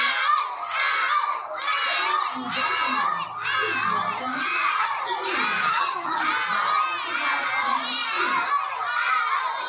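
A crowd of young children shouting and cheering together, many high voices at once without a break.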